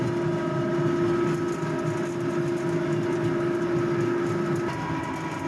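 Ring-die pellet mill running under load, pressing a chestnut wood chip and coffee grounds mix into pellets: a steady hum with a whine, its tone changing slightly about four and a half seconds in.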